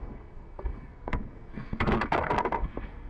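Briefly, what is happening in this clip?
Syma X5C quadcopter's propellers whirring loudly, heard through its onboard camera.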